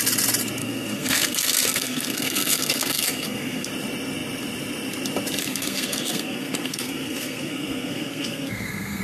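Plastic seasoning packet crinkling as it is squeezed and shaken out over the pot, in a crackly spell from about one to three seconds in, over a steady hiss from the gas burner and simmering pot.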